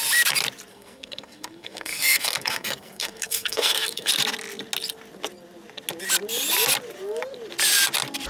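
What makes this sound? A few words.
cordless drill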